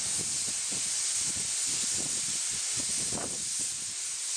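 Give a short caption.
Steam locomotive standing in steam.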